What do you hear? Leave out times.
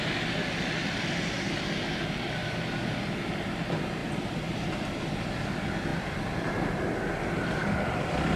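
Steady hum of distant road traffic.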